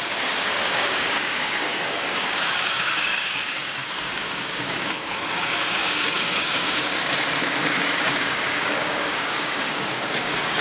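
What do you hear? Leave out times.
OO gauge model trains running on the track: small electric motors whirring and wheels rattling over the rails, with a high whine that comes and goes.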